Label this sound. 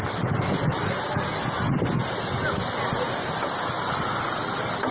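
wind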